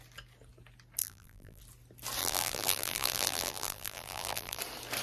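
A bite into a crunchy hard-shell taco, the shell crunching along with the crinkling of its paper wrapper. It begins a little over two seconds in, after near quiet with one small click.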